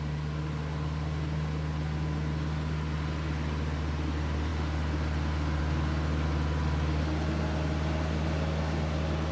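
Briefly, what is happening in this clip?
Branson 4520 compact tractor's diesel engine running steadily as it drags a box blade over the ground, grading soil.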